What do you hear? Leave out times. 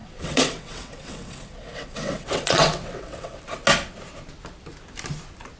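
Old, dried leather being pulled and torn away from the wooden boards of an antique fireplace bellows.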